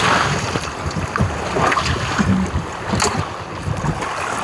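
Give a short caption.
Water sloshing and splashing in a fishing boat's live-bait well as a small dip net is scooped through it for a sardine, over wind on the microphone.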